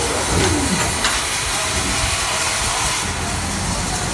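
Steady hissing noise over a low rumble, with a few faint clicks about a second in.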